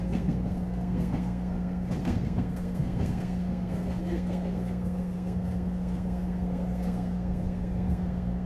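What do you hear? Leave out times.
Running sound of a Taiwan Railways EMU500 electric multiple unit heard from inside the car: a steady low hum and rumble.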